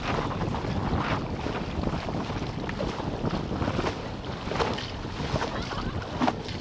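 Wind buffeting the microphone over the rush of water along a Topper Topaz dinghy's hull at about 11 km/h, with spray splashing over the bow every second or so.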